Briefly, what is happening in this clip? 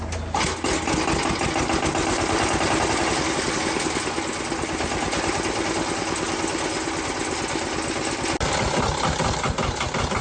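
Kubota KNDR90 single-cylinder diesel engine on a vintage riding cultivator running at a steady idle with an even clatter.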